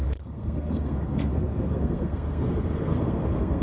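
Steady low road and engine rumble of a moving car, heard from inside the cabin, with one sharp click about a third of a second in.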